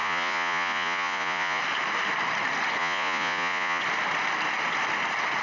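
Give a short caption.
Long, steady applause from a packed parliamentary chamber, many deputies clapping at once.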